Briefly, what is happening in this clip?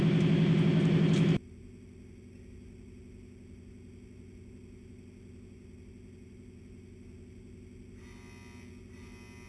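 The tail of a loud crash as a 15-pound 2x4 timber missile, fired at 100 mph, shatters against a steel storm-shelter door panel, with wood pieces clattering down and a few sharp ticks after it, over a steady low hum.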